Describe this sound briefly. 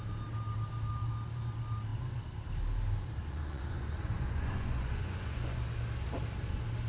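Propane-fuelled Hyster forklift engine running steadily while carrying a machine on its forks.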